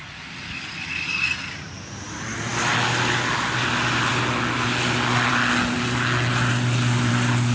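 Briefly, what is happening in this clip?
ATR 72-600's twin turboprop engines at takeoff power during the takeoff roll.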